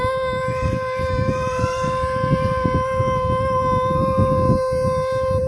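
A person's voice holding one long sung note, steady in pitch, with a slight wobble just after it starts. A low rumble of microphone handling noise runs underneath.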